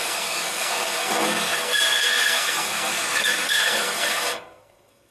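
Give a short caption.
Makita cordless drill running at low speed, driving a 4.5-inch hole saw through a sheet-metal enclosure.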